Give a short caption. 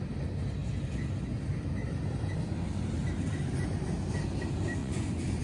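Freight train cars rolling past, double-stack container cars and covered hoppers: a steady rumble and rattle of steel wheels on rail.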